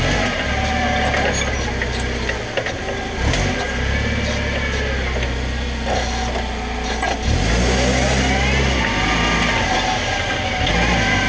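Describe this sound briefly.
Toyota forklift's engine running and revving up and down repeatedly as it drives and works.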